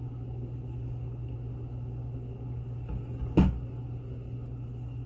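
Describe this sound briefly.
Steady low room hum.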